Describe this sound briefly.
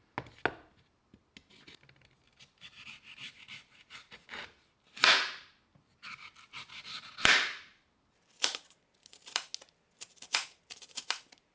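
A kitchen knife cutting through a raw carrot on a cutting board, each stroke a crisp cracking crunch.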